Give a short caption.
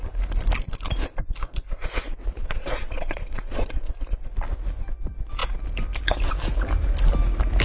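Close-miked chewing of braised chicken feet in chili sauce.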